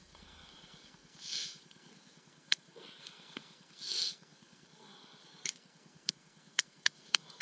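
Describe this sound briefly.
Hatchet splitting dry, knotty wood into kindling.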